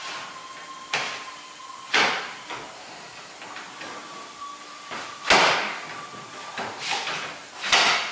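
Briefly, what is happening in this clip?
Metal hinge rod knocking and clacking against the plastic wall panels of a Maxim 3000 portable restroom as it is pushed up through the hinge knuckles. About eight irregular knocks with a short ring after each.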